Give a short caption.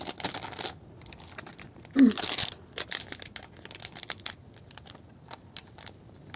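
Plastic instant-noodle seasoning sachets being torn open and crinkled in the fingers as the seasoning is shaken out, in irregular bursts of crackling.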